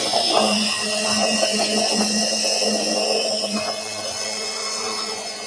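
Hand-held immersion (stick) blender running steadily in a stainless steel bowl of warm curry sauce, aerating it into a light foam. Its high whine eases a little about four seconds in.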